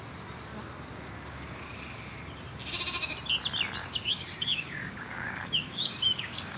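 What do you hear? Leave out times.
Farmland ambience: frogs croaking, a robin and other birds singing in short chirps and trills, and sheep bleating now and then.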